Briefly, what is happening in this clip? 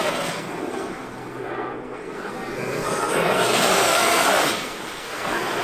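Traxxas X-Maxx brushless electric RC monster truck driving in repeated bursts of throttle.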